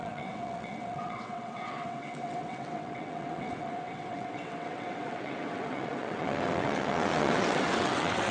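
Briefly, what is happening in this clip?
Railroad level-crossing warning bell ringing steadily while the barriers are down.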